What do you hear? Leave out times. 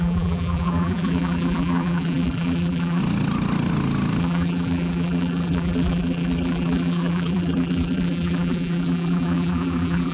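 Briggs & Stratton LO206 single-cylinder four-stroke kart engine running at racing revs, heard on board.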